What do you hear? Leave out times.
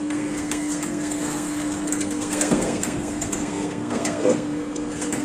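Roche cobas e 411 immunoassay analyzer running a sample: a steady hum, with short motor whines and scattered clicks as the pipetting arm and sample disk move.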